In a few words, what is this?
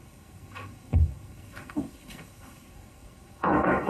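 dishes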